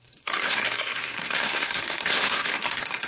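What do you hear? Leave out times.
Dense clinking and rattling of many small hard objects tumbling together, like coins or small pieces being poured or shaken.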